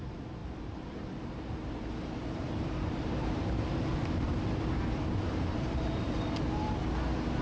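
Cruise ship machinery running: a steady low rumble with a constant hum, mixed with wind on the microphone.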